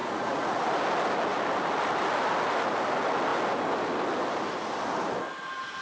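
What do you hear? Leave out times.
Zip line trolley pulleys running along the steel cable during a ride: a steady high whine over a continuous rush of noise.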